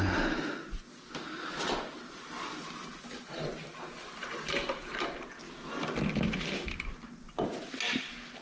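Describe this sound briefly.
Hands working on parts and fittings in a truck's engine bay: scattered small clicks, light knocks and rustling.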